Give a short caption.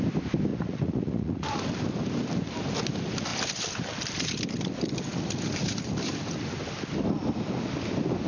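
Strong wind gusting across the microphone.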